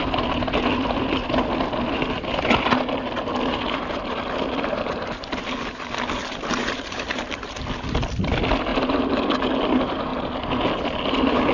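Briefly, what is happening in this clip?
Fezzari La Sal Peak hardtail mountain bike rolling downhill over slickrock: a steady rumble and hum from the knobby tyres on the rock, with small rattles from the bike.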